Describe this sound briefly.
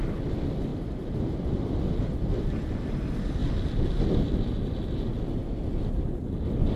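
Wind from a paraglider's flight rushing over the camera microphone, a steady low rumble of buffeting.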